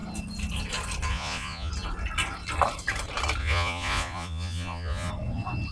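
Bean cooking water trickling and dripping faintly through a perforated metal strainer into a metal bowl as boiled black beans are poured in.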